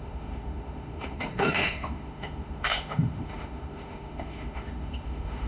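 A few light clinks and taps of a water dropper and glassware on a glass tabletop: a quick cluster about one and a half seconds in, the loudest, and a single clink about a second later.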